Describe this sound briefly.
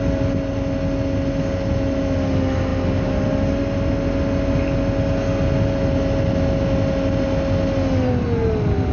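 Volvo EW160A wheeled excavator running steadily, its diesel engine and hydraulics giving a constant hum with a held whine.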